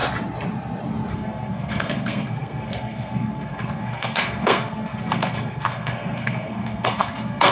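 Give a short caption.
Irregular small plastic clicks and scratches from hands fiddling with a small black plastic part and poking at it with a thin tool.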